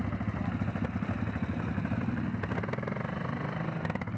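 ATV engine idling steadily, a fast even chugging.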